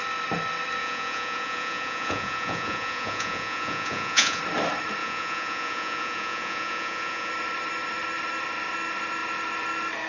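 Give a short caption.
Anycubic Kossel delta 3D printer preheating, with a steady fan whine.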